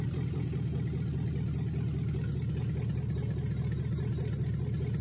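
Engine of a Chevrolet Caprice rolling chassis running steadily at idle, loud and low.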